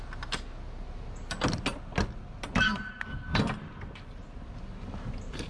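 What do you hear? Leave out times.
Metal clanks and knocks of a semi-trailer's rear-door lock bars and handles being worked.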